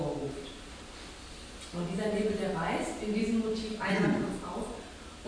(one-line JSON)
{"title": "cologne, goltsteinstrasse, vernissage", "date": "2008-09-16 10:00:00", "description": "rede dr. ann kathrin günzel - kuratorin zur ausstellungseröffnung der medienkünstlerin tessa knapp im temporären kunstraum im renovierten dachstuhl des hauses\nsoundmap nrw: social ambiences/ listen to the people - in & outdoor nearfield recordings", "latitude": "50.91", "longitude": "6.97", "altitude": "53", "timezone": "Europe/Berlin"}